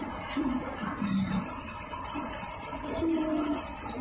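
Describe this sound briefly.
Coloured pencil shading on paper.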